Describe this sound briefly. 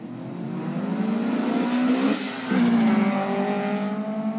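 A car accelerating hard past at full throttle, its engine climbing in pitch.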